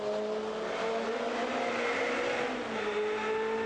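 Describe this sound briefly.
Ferrari engine accelerating hard through the gears, heard from inside the car.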